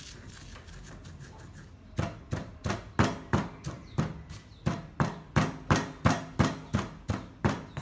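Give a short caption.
Stone pestle pounding red chilies in a stone mortar.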